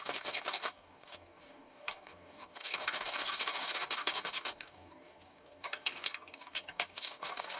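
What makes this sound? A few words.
hand plane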